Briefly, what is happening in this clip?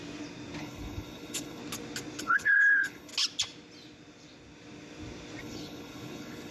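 Parakeets on a wire cage.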